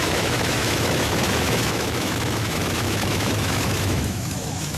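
Unlimited-class pulling tractor's big racing engines running loud, a deep steady rumble with a harsh noisy edge that eases slightly about four seconds in.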